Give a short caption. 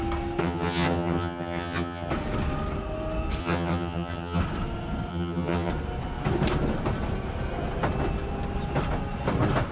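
JR Shikoku 8000 series train running: a steady low rumble of wheels on rail.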